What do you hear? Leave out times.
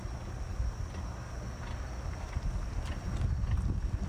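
Wind buffeting the microphone: a loud, gusty low rumble, with a faint steady high whine and a few faint clicks.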